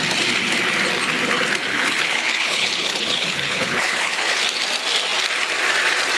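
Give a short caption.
G gauge model locomotive running along its track, heard from a camera riding on the train: a steady mechanical rattle of wheels and running gear.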